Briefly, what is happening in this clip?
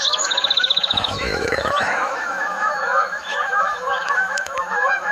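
A large flock of geese passing overhead, many birds honking continuously at once.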